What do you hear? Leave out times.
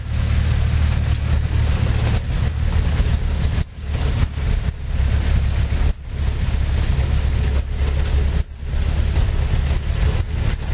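Engine of a passenger vehicle heard from inside its cabin while driving.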